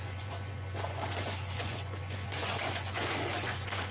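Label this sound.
paper wrapper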